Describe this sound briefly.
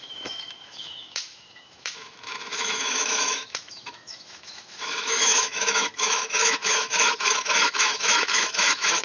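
Wooden frame bow saw cutting through a log with fast, even back-and-forth strokes.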